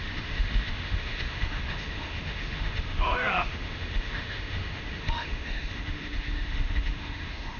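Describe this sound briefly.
Boat's outboard motor running steadily at cruising speed.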